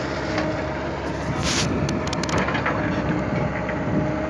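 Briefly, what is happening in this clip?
Diesel engine of a backhoe loader running steadily.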